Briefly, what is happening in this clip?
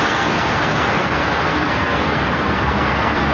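Diesel aircraft tug towing a Lufthansa Airbus A340-300, over a steady rush of airport jet noise.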